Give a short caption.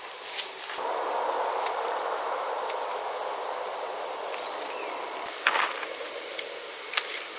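Crickets trilling in a steady high-pitched chorus.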